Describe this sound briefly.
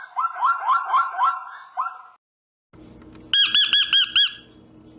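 Zebra barking.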